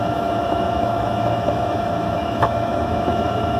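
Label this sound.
hum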